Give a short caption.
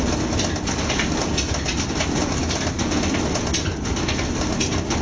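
GE top-loading washing machine running its cycle: a loud, continuous churning noise full of rapid irregular clicks and knocks, uneven enough to sound like a gasoline engine with a misfire.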